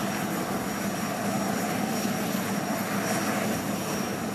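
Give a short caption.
Aérospatiale Puma HC.1 helicopter running on the ground before take-off, its twin Turbomeca Turmo turboshaft engines and turning main rotor giving a steady, loud noise with a high turbine whine over a low hum.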